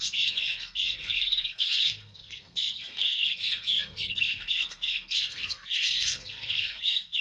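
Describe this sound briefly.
A flock of canaries chirping and twittering without pause, many short calls overlapping.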